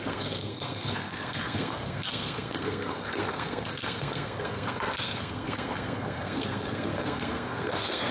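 Close-up eating sounds: faint chewing with short, irregular wet mouth clicks and smacks as rice and meat curry are eaten by hand.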